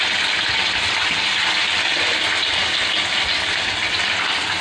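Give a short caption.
Pieces of rupchand (pomfret) fish deep-frying in hot oil in a kadai, a steady crackling sizzle.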